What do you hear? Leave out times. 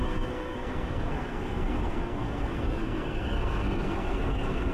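A Lexmoto Echo 50cc moped running along the road, with heavy wind rumble on the camera microphone.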